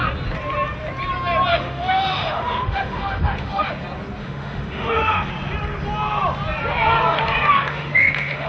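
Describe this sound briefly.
Voices of players and spectators calling and shouting across a rugby league field, several at once, over a low outdoor rumble.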